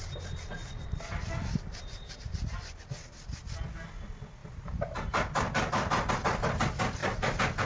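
Paintbrush rubbing black paint onto a truck tyre's rubber sidewall. The strokes turn quick and even, about seven a second, and grow louder about halfway through.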